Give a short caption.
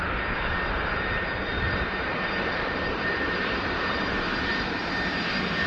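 Boeing 747-400F freighter's four jet engines on landing approach.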